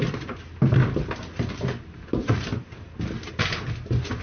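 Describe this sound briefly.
Footsteps and scuffing as people walk slowly through a narrow corridor.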